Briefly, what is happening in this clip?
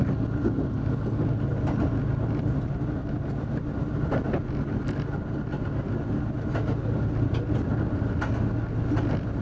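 Diesel railcar running steadily along the track as heard from the driver's cab: a constant engine drone.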